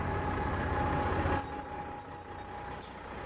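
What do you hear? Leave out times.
Fire engine pulling away and driving off, its engine rumble building as it goes.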